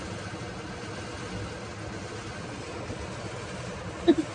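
Steady low hum, with a brief voice sound about four seconds in.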